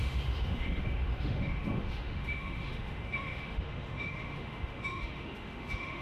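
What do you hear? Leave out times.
Metra commuter train rolling over an elevated steel railway bridge with a steady low rumble.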